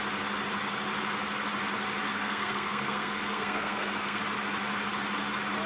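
Bobcat compact track loader's diesel engine idling steadily, a constant hum with an even hiss over it.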